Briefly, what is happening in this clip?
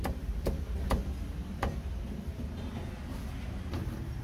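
Cleaver chopping roast meat on a chopping block.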